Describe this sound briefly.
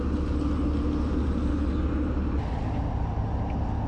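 Steady low droning rumble with a constant hum, the engine noise of a large tanker ship passing on the river.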